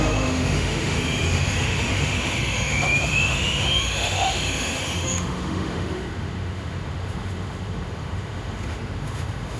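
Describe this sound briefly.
Street traffic running steadily.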